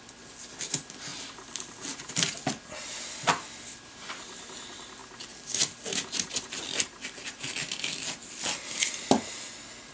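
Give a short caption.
Small hand carving tool scraping and shaving pumpkin flesh in quick, irregular strokes, with many short clicks as thin pieces are cut away.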